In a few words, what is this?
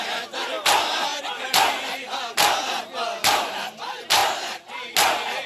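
chest beating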